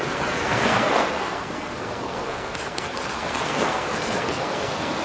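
Sea waves washing onto a shore, a steady rush that swells about a second in and again near four seconds. A run of faint high chirps sits over it in the middle.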